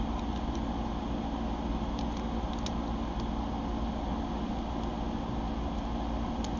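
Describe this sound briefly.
Light metallic clicks and jingling of keys on a ring as a brass five-pin lock cylinder is handled with a small tool to press out its retaining pin and spring during rekeying, over a steady background hum.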